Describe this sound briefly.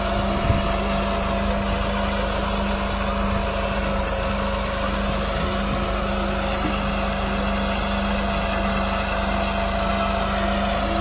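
Tractor engine running steadily.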